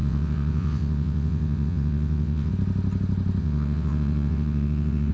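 Yamaha XSR700's parallel-twin engine through a Two Brothers SR1 aftermarket exhaust, running steadily at low speed with a throbbing pulse. The note shifts slightly about four seconds in.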